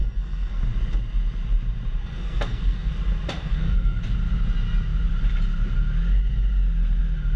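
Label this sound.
motorcycle engine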